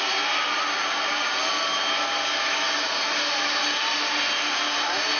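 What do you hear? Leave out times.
Jet airliner engines running: a steady, loud rush with several whining tones on top, a few of them wavering slightly in pitch.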